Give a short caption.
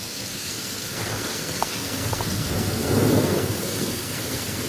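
Heavy rain and hail pouring down hard in a thunderstorm, with thunder rumbling.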